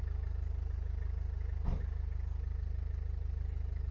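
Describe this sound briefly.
Toyota Hiace engine running at a steady idle while it warms up after a hard cold start.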